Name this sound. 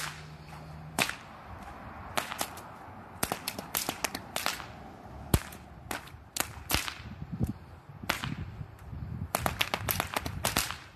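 whip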